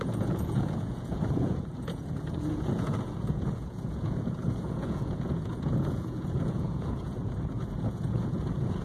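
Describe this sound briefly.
A vehicle rolling slowly along a dirt and gravel track: steady crackling and crunching of the tyres over dirt and stones, with a low rumble underneath.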